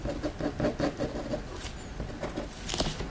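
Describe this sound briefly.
Black ink pen scratching across paper in many short, quick strokes as a figure is inked, with a few sharper taps of the pen tip.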